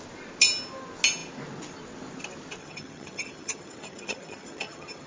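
Light clinks and ticks on a tawa as chillies are dry-roasted on low flame: two sharper clinks about half a second in, then scattered small ticks over a faint steady background.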